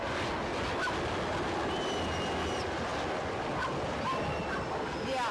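Military helicopter flying low overhead, its rotor and engine noise loud and steady, with a voice briefly audible near the end.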